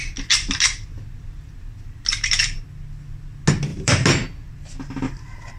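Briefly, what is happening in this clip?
Scattered clicks and knocks.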